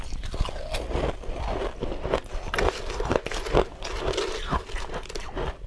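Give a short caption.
Crushed ice coated with matcha powder being bitten and chewed close to the microphone: a dense, irregular run of sharp crunches.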